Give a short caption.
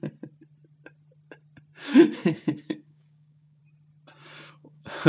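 A man's breathy chuckles and gasps in short bursts.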